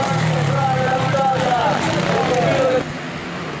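Motocross bike engines running on the track, their pitch sliding down around the middle as the throttle is eased. The sound drops quieter in the last second.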